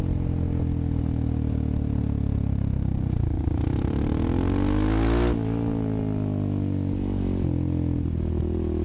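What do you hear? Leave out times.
Husqvarna 630 supermoto's single-cylinder engine through FF By Fresco slip-on exhausts with the dB killer removed, running under way: the revs rise and fall again and again as it accelerates and slows. A few short bursts of noise break through the engine sound.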